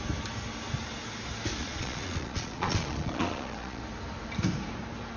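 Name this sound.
machinery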